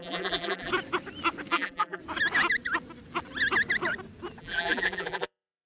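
African penguins braying: several calls of quick rising-and-falling notes with rapid clicking pulses between them. The sound cuts off suddenly near the end.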